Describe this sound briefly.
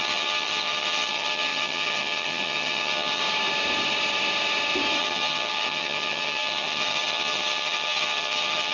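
Machine tools running steadily, a continuous motor and gear whine with several held tones.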